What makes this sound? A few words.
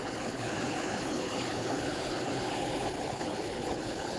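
butane torch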